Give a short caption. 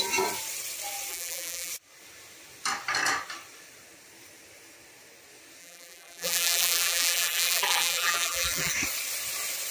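Chopped onions sizzling in hot oil in a metal pot, with frequent short scrapes and knocks of a utensil stirring them against the pot.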